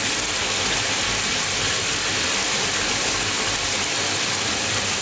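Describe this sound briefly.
Curry frying and sizzling in a pan with steady hiss, stirred.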